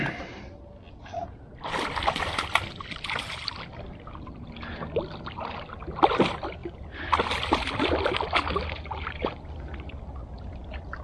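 Bowfishing arrow and line being hauled back by hand through shallow water, in three bouts of splashing and trickling with small clicks of the line.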